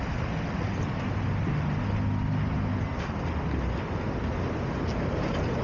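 Steady outdoor background rumble of road traffic, with a low engine hum that swells about one and a half seconds in and fades after three and a half.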